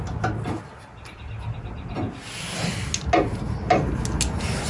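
A few faint metallic clicks and light scrapes as a bolt and its bushing are worked free by hand from the rear lift linkage of a Cub Cadet garden tractor, with two sharper clicks a little past the halfway mark.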